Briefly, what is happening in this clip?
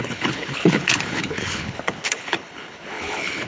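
A car door being opened with a click.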